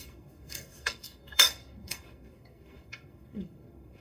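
Metal cutlery clinking on ceramic plates as people eat: a handful of short, sharp clinks, the loudest about one and a half seconds in.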